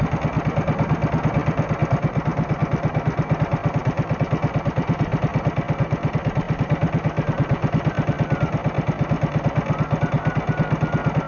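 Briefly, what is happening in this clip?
Small fishing boat's engine running steadily under way while trolling, a rapid even throb.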